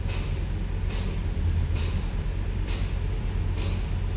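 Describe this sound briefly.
Scania P410 XT truck's diesel engine idling steadily with a deep drone.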